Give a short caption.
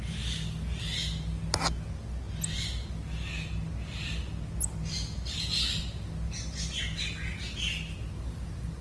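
Red-handed tamarin giving many short, high-pitched chirps and squeaks in irregular clusters, over a steady low hum.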